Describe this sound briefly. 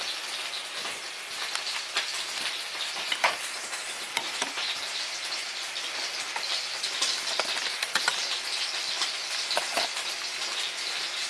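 A chicken fillet sizzling in a frying pan: a steady hiss with scattered crackles and pops.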